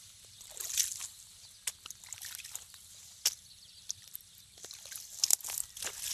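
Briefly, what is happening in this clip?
Irregular wet sloshing and swishing steps through the shallow water, mud and young rice plants of a flooded paddy, with a few sharp clicks between them.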